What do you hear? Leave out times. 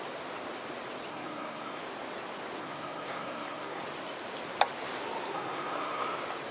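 Steady light rain falling on the water's surface.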